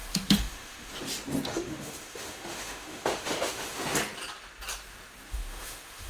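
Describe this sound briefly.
Scattered light clicks, knocks and rustles of small objects being handled, someone rummaging to grab something.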